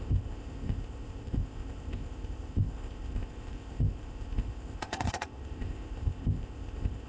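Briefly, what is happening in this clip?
Car windscreen wipers running on continuous in heavy rain, heard from inside the cabin.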